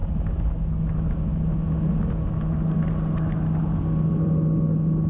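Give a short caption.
Nitro Z20 bass boat's outboard motor running under way, with heavy wind buffeting on the microphone.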